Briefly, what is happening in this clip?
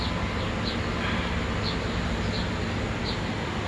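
Steady low background hum.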